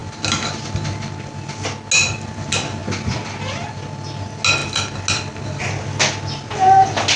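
Metal spoon clinking and scraping against a glass bowl while stirring a chickpea-and-yogurt chaat mixture. The clinks are irregular and come more often near the end.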